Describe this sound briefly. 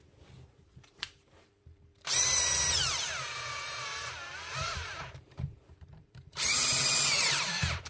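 Cordless drill/driver with a long screwdriver bit running screws into a plastic impact-wrench housing in two runs.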